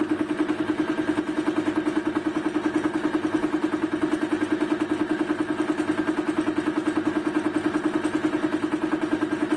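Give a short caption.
Metal lathe running with a milling cutter spinning in the chuck, taking a light cut across a block clamped on the cross slide: a steady machine hum with a fast, even pulsing.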